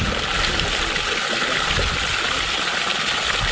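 Water and catfish fingerlings pouring from a tipped plastic drum into a shallow muddy pond: a steady splashing gush.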